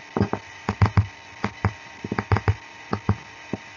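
Pen stylus clicking and tapping on a drawing tablet during handwriting: about fifteen irregular, sharp clicks, some with a dull knock beneath them, over a faint steady hiss.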